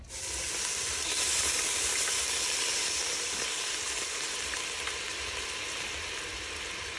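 Food sizzling in hot caramelized sugar and oil in a large aluminium pot, starting suddenly about half a second in as the ingredients hit the pan, then continuing loud and steady.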